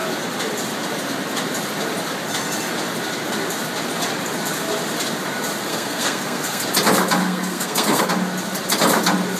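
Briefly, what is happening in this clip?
Saddle-stitching and inline trim-and-perf machinery running: a steady mechanical whir.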